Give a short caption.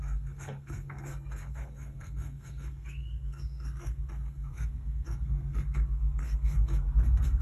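Bristle paintbrush dabbing and scrubbing oil paint onto a gessoed panel.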